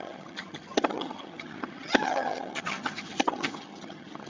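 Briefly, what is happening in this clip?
Tennis rally on clay.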